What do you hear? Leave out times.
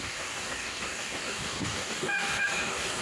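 Narrow-gauge steam train heard from a carriage on the move: wheels clattering over rail joints under steady running noise, with the locomotive working ahead.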